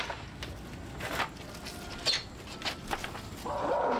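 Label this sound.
domestic animal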